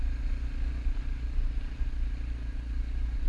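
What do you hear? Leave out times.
Dirt bike engine running steadily under way on a gravel road, over heavy low wind and road rumble.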